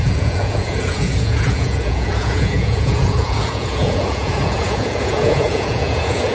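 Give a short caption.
Green 25G passenger coaches running past at speed: a steady, dense rumble of wheels on rail.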